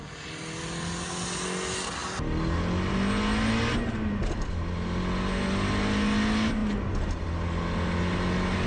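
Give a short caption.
Car engines under acceleration, cut together from several shots. From inside a car's cabin, the engine climbs in pitch and drops back several times as it shifts up through the gears. In the last part, an engine revs up in one long, steady rise.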